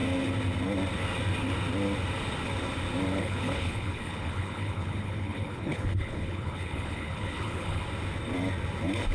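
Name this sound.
dirt bike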